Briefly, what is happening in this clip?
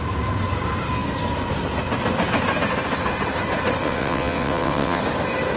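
Freight locomotive's multi-chime air horn sounding at a crossing.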